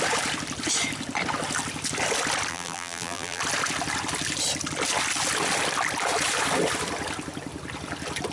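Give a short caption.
Muddy water splashing, sloshing and trickling in irregular bursts as a person wades through a shallow pond and dips and lifts a mesh fishing net, water streaming out of the net.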